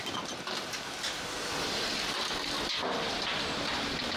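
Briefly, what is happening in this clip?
Steady rush of a moving vehicle's road noise, mixed with wind noise on the microphone.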